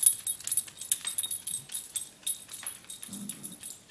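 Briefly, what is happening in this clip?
Small terrier digging and turning around in her fabric dog bed, the metal tags on her collar jingling in quick irregular clinks with each move.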